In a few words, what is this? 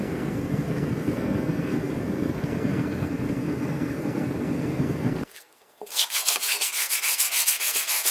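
blade scrubbing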